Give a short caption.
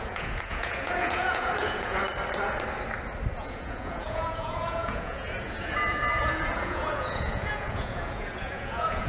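A basketball bouncing on a hardwood court during play in a large indoor sports hall, with players' and spectators' voices calling out throughout.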